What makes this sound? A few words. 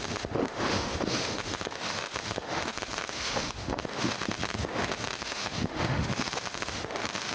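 fireworks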